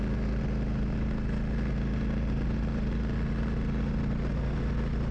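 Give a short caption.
Motorcycle engine running steadily while riding.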